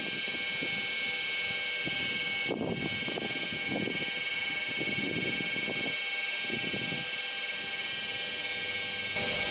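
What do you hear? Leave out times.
Train running: a steady high-pitched whine of several held tones.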